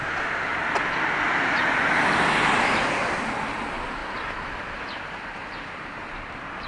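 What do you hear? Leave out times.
Cars passing on a road.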